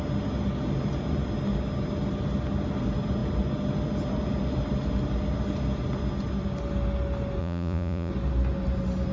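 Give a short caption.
Jet airliner cabin noise while taxiing.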